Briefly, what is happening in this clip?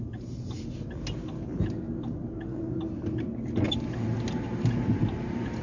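Inside a moving car: steady engine and tyre road noise, growing gradually louder as the car picks up speed, with a few light clicks and knocks.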